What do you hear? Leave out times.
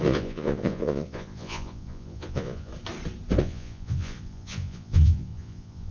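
Scattered clicks, clinks and knocks of hands fitting small metal parts and nuts behind a car's front bumper.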